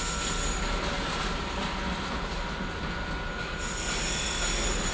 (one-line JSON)
{"title": "refrath, in der taufe, mietshausrenovierung und tiefgaragentor", "description": "arbeiten an mietshausfassade, rufe der arbeiter, fahrten des aussenaufzug, das öffnen des tiefgaragengitters, herausfahren eines pkw, schliessen des tores, hämmern und bohren\nsoundmap nrw - social ambiences - sound in public spaces - in & outdoor nearfield recordings", "latitude": "50.96", "longitude": "7.11", "altitude": "80", "timezone": "GMT+1"}